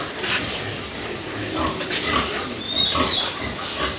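Scattered short animal grunts and snorts, with a few faint high chirps about two and a half seconds in.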